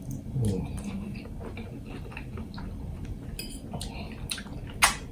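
Close-miked eating sounds: wet chewing, lip smacks and finger sucking over shrimp Alfredo, a scatter of short clicks with one sharp, louder smack near the end.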